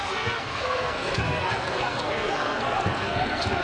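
Basketball being dribbled on a hardwood court, a few bounces standing out over steady arena crowd noise.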